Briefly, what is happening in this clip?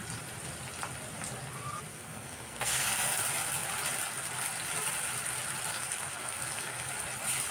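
Sliced onions and whole spices sizzling in hot oil in a stainless steel kadai.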